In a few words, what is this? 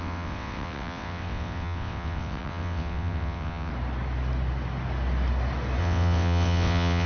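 traffic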